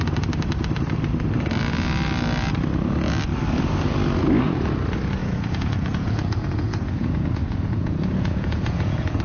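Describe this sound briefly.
Off-road motorcycle engines revving unevenly, the pitch rising and falling with the throttle as the bikes climb a steep rocky slope.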